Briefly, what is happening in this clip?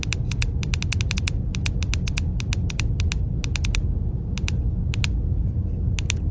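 Keypad buttons on a Baofeng UV-5R handheld radio being pressed.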